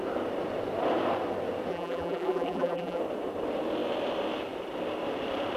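Factory din of an aircraft assembly line: a dense, steady mechanical rumble that swells briefly about half a second in.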